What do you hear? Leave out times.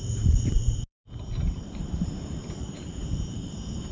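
A steady chorus of crickets trilling.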